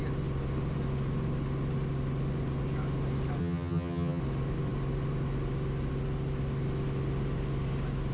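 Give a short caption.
Helicopter engine and rotor running steadily, a constant low drone.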